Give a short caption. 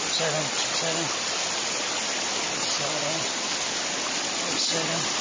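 Shallow rocky mountain stream rushing and splashing over boulders and stones, a steady rush of water.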